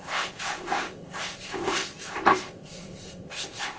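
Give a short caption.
Hand scrubbing the rusty burner plate of an electric hot plate with a lemon and baking soda paste, in runs of quick rubbing strokes with short pauses between them.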